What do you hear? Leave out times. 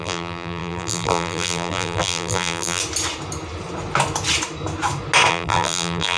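Steel spoon stirring thick moong dal batter in a stainless steel bowl.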